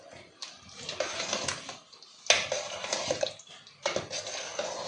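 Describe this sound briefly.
Metal spoon stirring and scraping thick chicken curry masala in a pan while it is fried down (bhuna), in uneven swishes with a few sharp clinks of the spoon against the pan.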